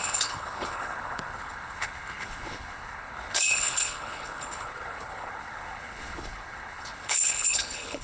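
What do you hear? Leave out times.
Golf discs hitting the hanging steel chains of a Dynamic Discs disc golf basket.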